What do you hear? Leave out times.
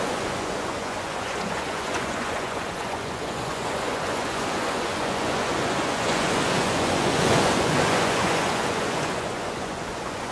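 Ocean surf.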